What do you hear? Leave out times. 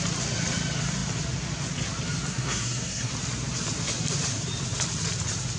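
Steady outdoor background hum with a few sharp clicks.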